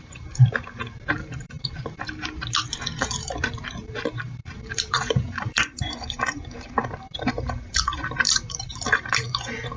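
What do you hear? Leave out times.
Close-up chewing and wet mouth smacks of a person eating sauce-coated fried chicken and french fries by hand: many short, irregular clicks and smacks.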